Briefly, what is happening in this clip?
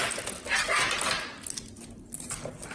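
Power-supply cables being handled and pushed through the back of a computer case.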